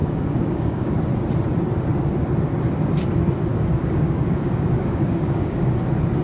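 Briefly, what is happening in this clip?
Steady cabin noise of a Boeing 787 in flight at altitude: a low, even rush of airflow and engine drone.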